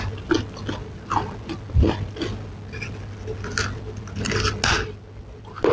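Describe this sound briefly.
Close-up eating sounds: a person biting into and chewing a crunchy-coated dessert.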